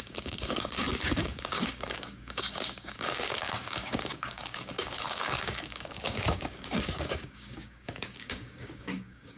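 The plastic wrapper of a Panini Illusions basketball card pack crinkling and tearing as it is pulled open by hand, loudest in three bursts, then quieter handling for the last couple of seconds.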